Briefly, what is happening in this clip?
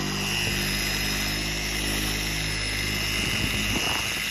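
Bauer electric polisher running on low speed, its foam pad cutting Meguiar's compound into a motorcycle's painted fairing.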